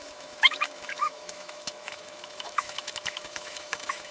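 Scattered light clicks and a few short squeaks of hands working a small plastic super glue tube, piercing its lid and applying the glue, over a faint steady hum.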